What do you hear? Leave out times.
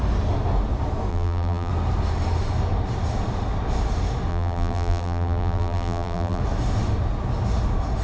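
TTC Line 2 Bloor-Danforth subway train running between stations, heard from inside the car: a steady, loud low rumble of wheels on the track.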